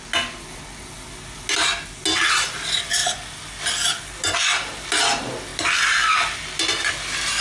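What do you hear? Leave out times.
Metal spatula stirring vegetables in a stainless steel pan, clinking and scraping against the metal at irregular intervals, over a soft frying sizzle.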